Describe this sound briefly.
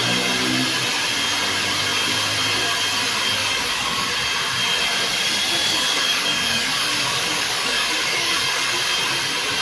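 Handheld hair dryer blowing steadily, a constant rushing noise with a thin high whine. Indistinct voices sound faintly beneath it.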